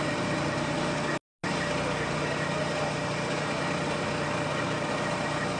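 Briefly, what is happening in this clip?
Fire engine running steadily at the scene with its pump supplying the hose lines: a constant engine drone, broken by several brief silences.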